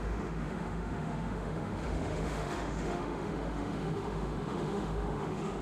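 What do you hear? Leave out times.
Steady low drone of heavy demolition machinery running, with wind rumbling on the microphone and a few scattered clanks and crunches.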